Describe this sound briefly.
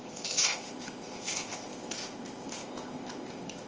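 Dry bay leaves crackling and snapping as they are broken by hand, the pieces dropping into a steel kadhai.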